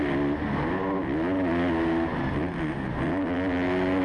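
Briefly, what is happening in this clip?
Kawasaki KX450F single-cylinder four-stroke motocross engine at race pace, heard from onboard the bike, revving up and dropping back over and over as the rider shifts gears and rolls the throttle through the corners and jumps.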